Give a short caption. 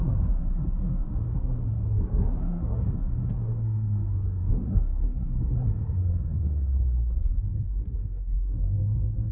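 Porsche 718 Boxster's turbocharged flat-four engine accelerating hard from a standstill.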